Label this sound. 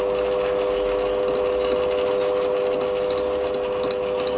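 lathe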